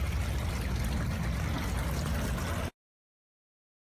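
Pond water trickling and lapping around a hand held at the surface, over a low rumble; the sound cuts off suddenly nearly three seconds in.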